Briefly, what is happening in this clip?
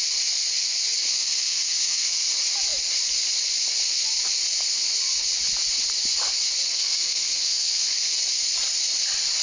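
Steady chorus of cicadas, a dense shrill buzz that does not let up.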